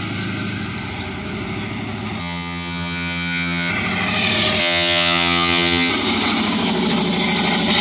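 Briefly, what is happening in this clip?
Diesel freight locomotive rumbling as it approaches.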